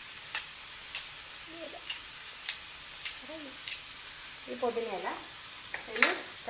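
Chopped shallots sizzling in hot oil in a steel pan, a steady frying hiss, with a series of sharp clicks as green chilli is cut with a knife over the pan. A few short voice sounds come near the middle and end.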